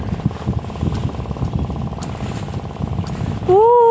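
Wind buffeting the phone's microphone as a low, uneven rumble. Near the end a voice comes in with one long call that rises and then falls.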